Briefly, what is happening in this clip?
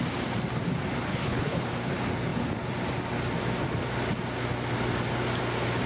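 River cruise boat's engine running at a steady low hum while under way, with water rushing past the hull and wind buffeting the microphone.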